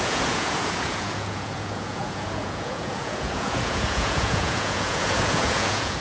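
Small waves washing up on a sandy beach, swelling twice and easing back, with wind rumbling on the microphone.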